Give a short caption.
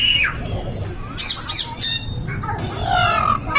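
Parakeets squawking.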